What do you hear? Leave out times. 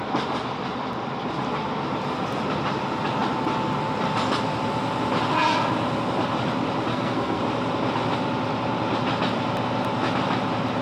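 A Class 165 diesel multiple unit running at speed, heard from inside the carriage.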